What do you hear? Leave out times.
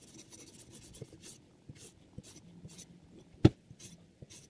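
A sharpening stone on the guide arm of a Hapstone R2 sharpener being stroked along a clamped steel knife edge: a steady scratchy rasping.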